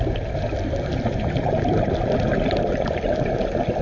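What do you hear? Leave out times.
Scuba diver breathing through a regulator, heard underwater.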